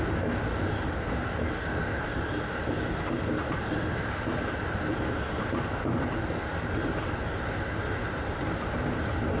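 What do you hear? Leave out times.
JR East E531 series electric multiple unit running at speed, heard from inside the leading car: a steady rumble of wheels on rail with occasional faint clicks from rail joints.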